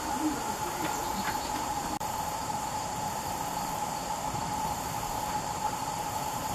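Steady insect chorus trilling on without a break at two pitches, a middle one and a high one, over a light background hiss.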